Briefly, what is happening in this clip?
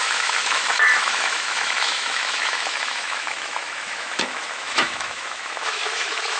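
Chicken leg pieces deep-frying in hot oil in a wok-style pan, a steady sizzle that grows slowly fainter as the pieces are lifted out.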